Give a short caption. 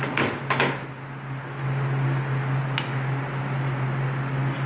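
A metal spoon clinking and scraping against frying pans a handful of times as filling is scooped from one pan onto an omelette in another, over a steady low hum.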